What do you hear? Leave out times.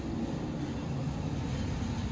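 SkyTrain Expo Line train running on the track.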